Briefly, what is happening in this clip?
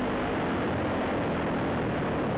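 Quad bike (ATV) engine running under throttle.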